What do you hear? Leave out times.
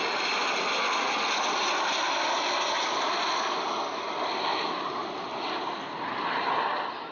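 Avro Vulcan XH558's four Rolls-Royce Olympus turbojets running loud on a low pass.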